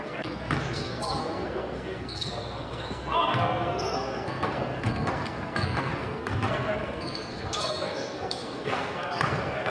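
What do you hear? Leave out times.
Basketball dribbled and bouncing on a hardwood gym floor, a run of sharp thuds at irregular intervals, with players' voices calling out, echoing in a large gym.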